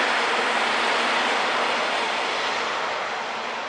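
Diesel train of JR Shikoku KiHa 185 series railcars with the Seto-Ohashi Anpanman Torokko car running past, a loud even rolling noise that fades away over the last couple of seconds as the end of the train moves off.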